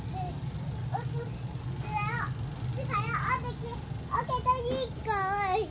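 A young girl's excited, high-pitched voice calling out in short wavering cries, loudest near the end, over a steady low hum.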